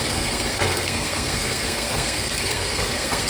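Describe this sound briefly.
Pork ribs frying in their own rendered fat in a pan: a steady sizzle. Now and then the sharp click of tongs against a comal as garlic cloves and dried chiles are turned.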